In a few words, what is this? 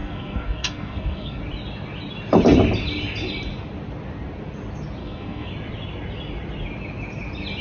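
air rifle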